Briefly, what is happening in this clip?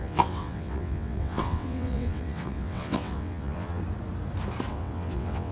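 Tennis ball struck by rackets during a rally.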